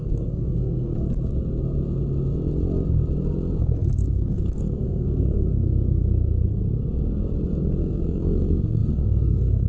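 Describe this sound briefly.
Yamaha Aerox 155 scooter's liquid-cooled single-cylinder four-stroke engine running as it rides slowly in city traffic: a steady low rumble that swells and eases a little with the throttle.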